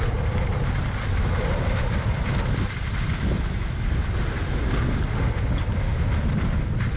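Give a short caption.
Steady wind buffeting the helmet-mounted GoPro 8's microphone during a downhill ski run, with the continuous hiss of skis sliding over snow beneath it.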